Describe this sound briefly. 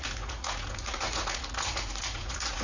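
Plastic bag of ground hazelnuts crinkling and rustling as it is handled and squeezed, while the hazelnut meal is shaken out of it into a plastic bowl. It is a dense, irregular run of small crackles.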